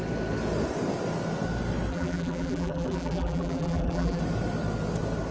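Concord 4AC13L air-conditioner condensing unit running: the top fan blowing a steady rush of air with the compressor's low hum beneath it and a faint steady high whine.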